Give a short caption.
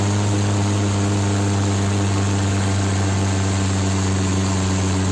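Tractor diesel engine running hard at a steady speed under way, heard loud and close from on the tractor as one even drone.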